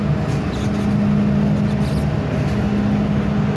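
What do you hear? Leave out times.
MTR M-Train electric multiple unit heard from inside the car as it sets off from a station: a steady motor and running hum.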